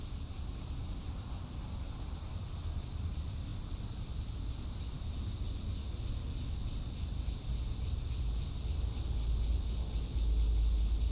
In the woods next to the freeway, Cicada cry, traffic sound, Binaural recordings, Sony PCM D100+ Soundman OKM II